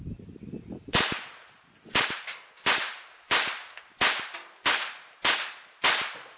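Ruger 10/22 semi-automatic .22 LR rifle firing CCI Stinger rounds: nine sharp shots in quick succession, roughly one every two-thirds of a second with a slightly longer gap before the last. Each crack trails off in a short echo.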